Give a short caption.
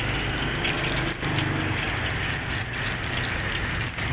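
Egg-dipped potato perkedel patties sizzling and crackling in hot oil in a wok as they are dropped in one after another, with a steady low hum underneath.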